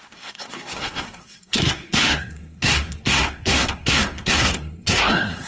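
Air impact wrench hammering on a rear lower shock mount bolt in short trigger bursts, about eight of them. Near the end it runs free with a falling whine as it spins down, the bolt having broken loose.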